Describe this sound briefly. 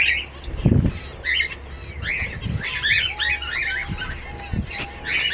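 A flock of zebra finches calling constantly, many short chirps overlapping, over a low steady hum.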